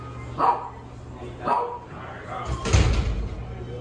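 A dog barking three times, short single barks about a second apart, the last one the loudest.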